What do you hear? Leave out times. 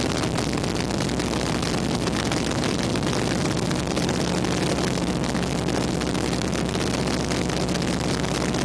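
Vintage open-cockpit biplane in flight: its engine runs at a steady, unchanging drone, mixed with the rush of wind buffeting the microphone in the open cockpit. It is loud and constant throughout.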